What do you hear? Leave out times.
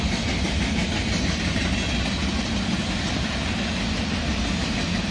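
Long freight train of covered hopper cars rolling past: the steady rumble and rattle of steel wheels running over the rails.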